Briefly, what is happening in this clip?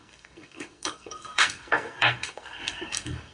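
Irregular clicks and taps of a wooden spoon and utensils against an earthenware pot and bowls at the table.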